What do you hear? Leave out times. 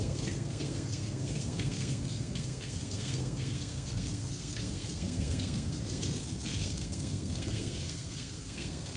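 Heavy rain falling in a steady patter, with thunder rumbling low underneath.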